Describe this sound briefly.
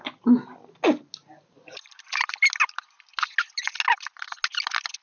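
Close-up eating sounds of people chewing buffalo meat and bone marrow.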